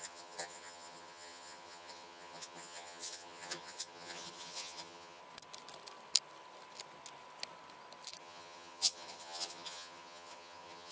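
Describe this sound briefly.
Scattered small clicks, clinks and rattles of screws, tools and machine parts being handled during the strip-down of a DIY CNC router.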